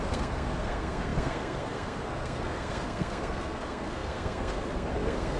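Steady wind noise on the microphone over the wash of harbour water.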